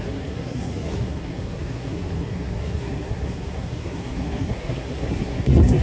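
Steady low rumble of wind buffeting the microphone, with a sudden louder gust near the end.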